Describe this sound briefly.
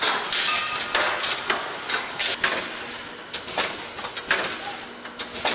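Golpack VF 160 vertical packaging machine and its AL 20 conveyor feeder running: a dense, irregular clatter of small knocks and clicks as product drops through the stainless steel filling funnel.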